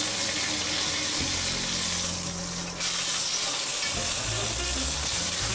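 Thick-cut sirloin steak sizzling in hot rendered beef fat in a cast-iron pot as its edges are seared. The sizzle dies down briefly a little past two seconds in, then comes back.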